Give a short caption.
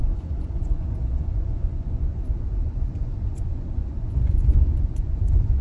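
Road and wind rumble inside a moving car, a steady low noise that swells a few times.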